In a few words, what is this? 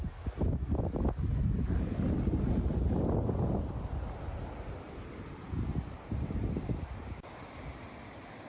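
wind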